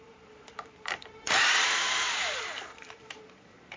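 A small cordless electric screwdriver runs for about a second and a half, starting about one and a half seconds in. Its whine drops in pitch as the motor spins down while it backs out the cover over the crank-mounted power meter's battery. A few light clicks come before and after it.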